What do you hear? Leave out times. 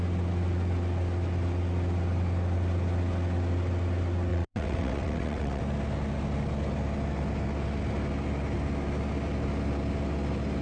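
Steady drone of a light airplane's piston engine and propeller, heard inside the cockpit.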